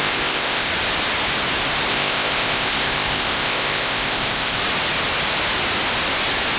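Steady hiss of FM receiver static from a software-defined radio tuned to the ISS 2 m downlink on 145.800 MHz. The noise is open and unquieted, the sign that no signal strong enough to capture the FM receiver is coming in.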